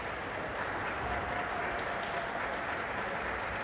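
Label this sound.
applause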